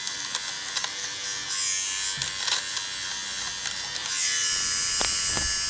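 Handheld electric fabric shaver running faintly as it is passed over cotton canvas, a steady high whir with small scattered ticks. It grows a little louder about four seconds in.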